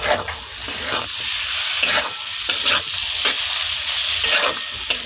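Spices, onion and freshly added chopped tomato frying in oil in a karai, a steady sizzle, with a spatula scraping and stirring the pan in about a dozen short, irregular strokes.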